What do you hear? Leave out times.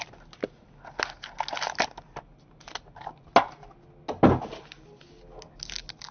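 Cardboard hobby box of 2017 Panini XR football cards being opened and handled: cardboard scraping and tapping and the crinkle of shiny card packs.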